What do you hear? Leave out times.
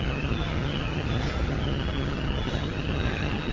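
Steady outdoor background hiss with a bird singing.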